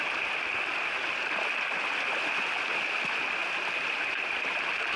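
Small rocky stream running over stones, a steady rushing with a few faint knocks.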